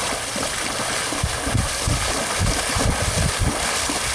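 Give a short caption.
A horse wading through shallow pond water, its legs splashing steadily and growing louder as it comes closer.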